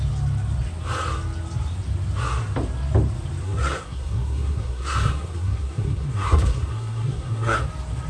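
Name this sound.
breathing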